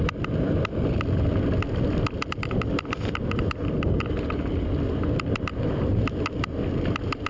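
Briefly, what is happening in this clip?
Mountain bike descending fast on a dirt single-track trail: a steady rumble of wind and tyres, with rapid, irregular clicks and knocks from the chest-mounted camera banging on its mount.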